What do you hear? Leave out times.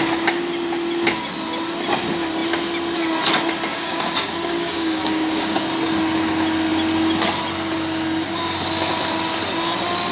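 IHI mini excavator's diesel engine running steadily, its pitch shifting a little as the hydraulics take load, with irregular clatter and knocks from the bucket and dozer blade scraping through earth and stones.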